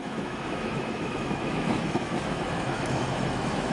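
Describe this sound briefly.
TransPennine Express Class 802 trains running slowly through station trackwork, their wheels clicking over rail joints and points.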